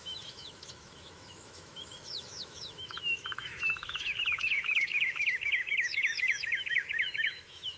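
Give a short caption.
Birds chirping.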